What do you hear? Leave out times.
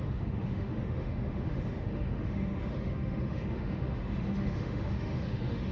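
Steady low tyre and road rumble of a car driving across a bridge deck.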